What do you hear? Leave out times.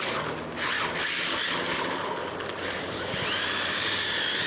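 RC buggy's Neu 2650kv brushless electric motor whining as it is throttled up and down in repeated bursts, its pitch sliding up and down, with tyres scrubbing on the asphalt as the buggy drifts.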